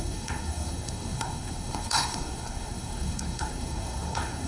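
Light clicks of fingertips and fingernail on the CuBox-i's plastic case and microSD card slot while trying to pull the card out, which does not come free. A few scattered clicks, the loudest about two seconds in.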